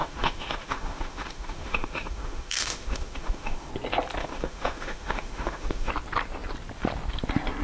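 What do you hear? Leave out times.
Close-up mouth sounds of someone eating a seafood boil: chewing, biting and lip smacking.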